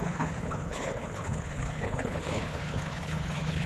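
Mitsubishi pickup truck's engine running faintly: a low steady hum with light road noise and a few faint clicks.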